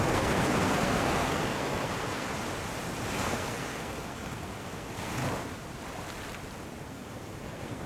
Sound of the waves, Very hot weather, Small port
Zoom H6 XY
馬祖列島 (Lienchiang), 福建省 (Fujian), Mainland - Taiwan Border, 13 October